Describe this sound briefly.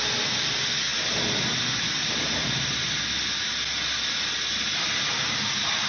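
Steady loud hiss of a vacuum frying machine running.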